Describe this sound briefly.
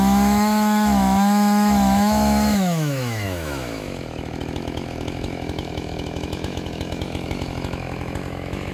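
Chainsaw cutting through a firewood log at full speed, its pitch dipping briefly as the chain bites into the wood.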